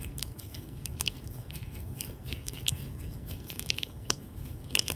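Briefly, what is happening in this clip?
Butter slime squeezed and kneaded by hand, with frequent short, sticky crackles and pops.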